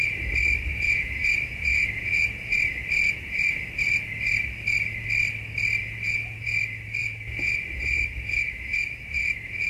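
Crickets chirping in an even, steady rhythm, about two and a half chirps a second, faint.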